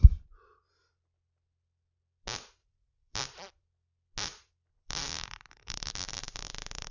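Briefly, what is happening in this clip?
A person farting into a handheld microphone.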